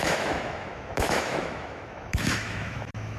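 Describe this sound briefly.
Phantom Fireworks Silversonic Warhead, a 200g 12-shot cake, firing its shots in sequence.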